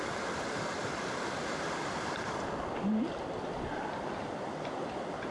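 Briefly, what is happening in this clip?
Shallow, rocky mountain brook running steadily over stones: an even rush of water.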